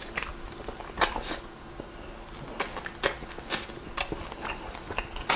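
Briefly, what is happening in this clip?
Close-up crunching bites and chewing of crispy Korean old-style whole fried chicken (yennal tongdak), with many sharp, irregular crunches.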